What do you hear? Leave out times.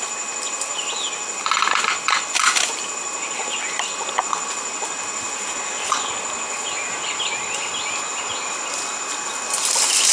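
Wetland outdoor ambience: a steady high insect whine with short bird chirps scattered through.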